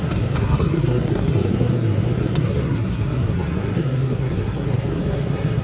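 Steady outdoor background rumble, heaviest in the low end, with a few faint clicks about half a second to half a second in.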